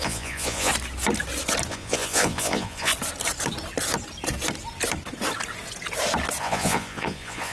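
A run of irregular sharp knocks and clicks, about one or two a second, from hard objects being handled.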